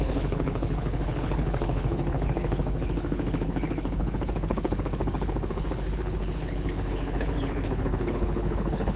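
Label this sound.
motor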